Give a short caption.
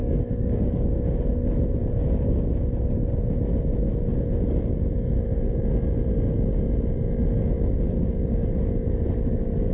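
Sport motorcycle engine running at a steady highway cruise, heard close from the rider's own bike over heavy wind rush on the microphone.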